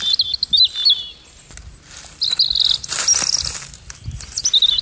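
Small birds chirping and twittering in quick high phrases, with a couple of dull thumps and a short rustle in between.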